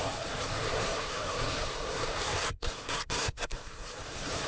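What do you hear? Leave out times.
Engine idling steadily with an even low drone.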